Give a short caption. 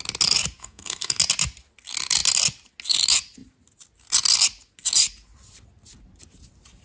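Steel knife blade scraping and shaving a dry white bar in short, uneven strokes.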